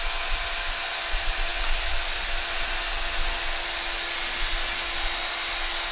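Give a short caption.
Handheld drill running steadily with a constant whine as it stirs epoxy resin in a plastic cup.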